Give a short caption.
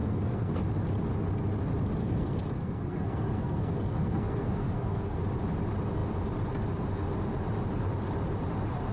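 Cabin noise inside an Airbus A380 landing.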